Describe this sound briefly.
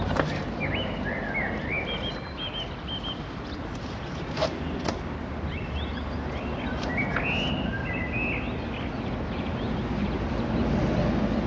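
Two sharp knocks.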